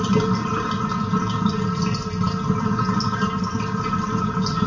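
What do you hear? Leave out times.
The last of the water draining from a bathtub: a steady flow down the drain with light drips and trickles over it.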